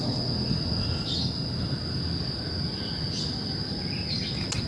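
Steady high-pitched chorus of crickets over a low outdoor rumble, with one sharp click near the end.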